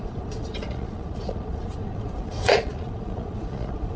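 A single sharp knife chop through fruit onto a wooden cutting board a little under three seconds in, with a few faint knife taps before it over a steady low hum.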